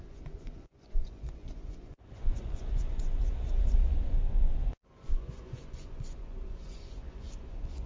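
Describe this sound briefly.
Precision screwdriver driving the tiny screws of a Xiaomi Redmi Note 10's midframe: close-up scratchy clicks and scrapes of the bit in the screw heads, coming as a string of sharp sounds that fade quickly, with bumps from hands handling the phone.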